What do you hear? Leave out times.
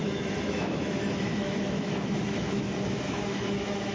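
Loaded steel-coil wagons of a heavy freight train rolling past at speed.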